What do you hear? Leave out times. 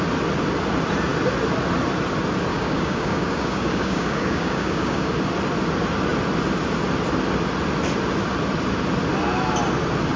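Steady background din of a busy shopping mall: an even low rumble, with faint, indistinct voices here and there.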